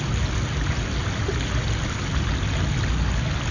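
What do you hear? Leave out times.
Water running steadily, an even unbroken rush.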